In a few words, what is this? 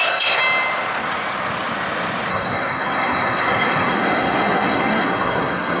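crossing bell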